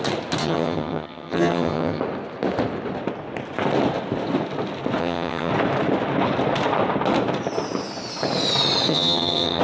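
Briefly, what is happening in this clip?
Fireworks and firecrackers going off all around: a constant crackle with many sharp bangs in quick succession.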